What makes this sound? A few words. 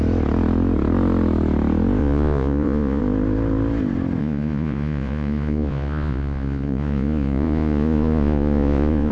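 dirt bike engine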